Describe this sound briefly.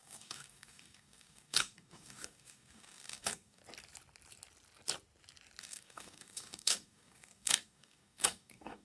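Hands squeezing and stretching slime, giving irregular sticky clicks and pops.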